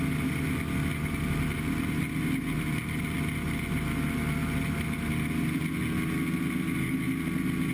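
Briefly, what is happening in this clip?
Chinook Plus 2 ultralight's engine and propeller running in flight, a loud steady drone.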